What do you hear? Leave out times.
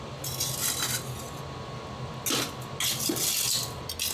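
Metal kitchenware and dishes clattering and clinking as they are handled, in an irregular string of short knocks and scrapes, over a low steady hum.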